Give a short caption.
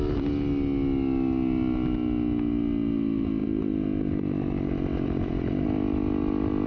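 The single-cylinder four-stroke engine of a turbocharged Yamaha YZ450F supermoto runs at road speed, its pitch rising and falling with throttle and gear changes, over a steady rush of wind on the microphone.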